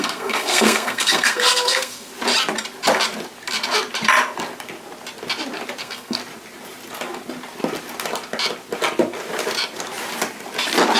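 Plastic toy shopping-cart parts and toy groceries clattering and knocking as they are handled and unpacked, in irregular clicks with one sharper knock about four seconds in.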